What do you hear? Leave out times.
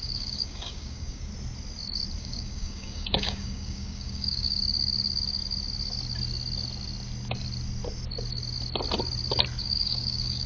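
Chorus of night insects trilling steadily at a high pitch, dropping out for moments now and then, over a low steady hum.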